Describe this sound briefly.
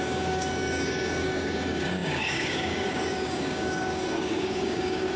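Fieldpiece VP85 two-stage vacuum pump running steadily, pulling a deep vacuum of about 350 microns on an empty refrigerant recovery tank.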